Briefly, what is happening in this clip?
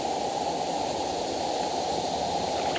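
River water rushing steadily over rocks and shoals.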